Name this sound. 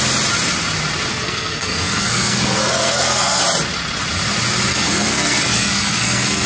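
tow truck engine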